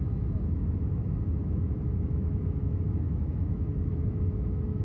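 Steady cabin noise of an Airbus A320-family airliner on approach, flaps extended: the jet engines and rushing air make a loud, even rumble, with a faint steady hum above it.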